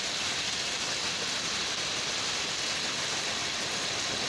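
Beef steaks sizzling steadily in hot oil in a nonstick frying pan.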